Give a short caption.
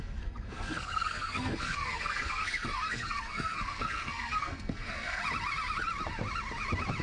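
Spinning fishing reel being cranked to wind in line.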